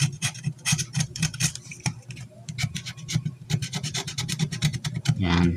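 Utility-knife (cutter) blade scraping the varnish insulation off a thin enamelled copper wire on a circuit board, in many quick short strokes with a brief pause about two seconds in. The scraping bares the copper so that solder will take on it.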